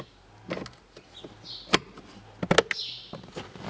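Plastic clicks and knocks from the cabin air filter cover of a Mitsubishi Colt being pressed and snapped shut by hand, with short scraping rustles between them. One loud click comes about two seconds in, and a quick cluster of clicks follows just under a second later.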